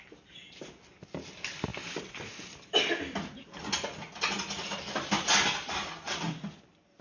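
Kitchen clatter from dishes and utensils being handled: scattered clicks and knocks, with a denser, louder spell of clattering and rustling in the middle.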